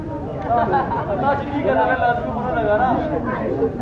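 Several people talking at once: indistinct overlapping chatter.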